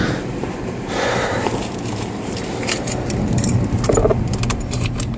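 Car keys jangling on their ring, with scattered light clicks and rustling from handling.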